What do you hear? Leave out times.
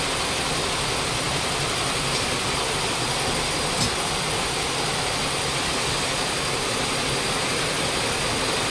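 Steady, loud din of textile workshop machinery running without letup.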